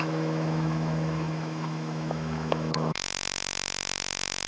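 A faint steady hum, then a sharp click about three seconds in, cutting to a loud hiss of static that drops out briefly about three times a second.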